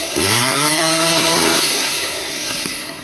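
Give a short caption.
McCulloch MAC 10-10 two-stroke chainsaw on its first start after months of sitting.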